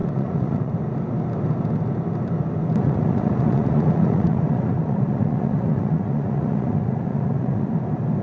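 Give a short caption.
Steady cabin noise of a Boeing 777-200ER at cruise: the deep, even rush of airflow and GE90 engines heard from a window seat.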